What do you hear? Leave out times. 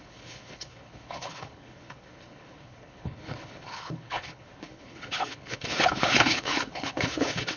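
Hands handling toothbrush packaging: scattered light clicks and rustles.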